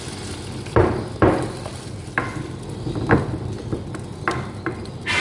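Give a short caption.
A spoon stirring pasta through baked feta and tomatoes in a glass baking dish, the wet food squelching.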